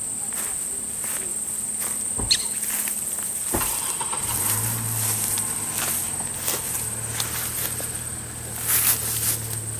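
A steady high-pitched insect trill runs throughout, with scattered footstep clicks on dry ground. A low steady hum comes in about halfway through.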